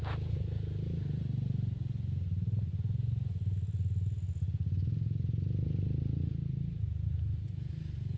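ATV engine running steadily, getting louder about five seconds in and then easing off.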